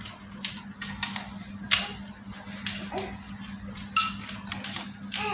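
Light, irregular clicks and scrapes of an electrical wire being handled and threaded into a long plastic LED light fitting, over a steady low hum.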